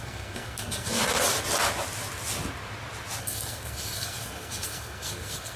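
Salt being scooped and poured from a plastic container over mullet pieces in a plastic tub: a grainy hiss that swells twice about a second in, followed by fainter rustling and light plastic knocks.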